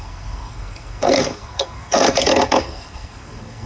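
Pencil scratching on a length of sawn timber as it is marked up against a handsaw blade: one short stroke about a second in, a brief one just after, then a quick run of strokes around two seconds in.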